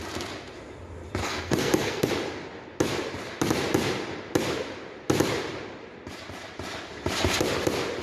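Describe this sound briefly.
Flying Tiger 120-shot consumer firework cake firing continuously.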